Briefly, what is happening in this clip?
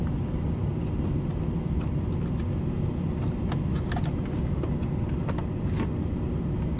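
Gas furnace blower running with a steady low rumble while the system runs in cooling. A few light clicks and rustles of handling sound over it.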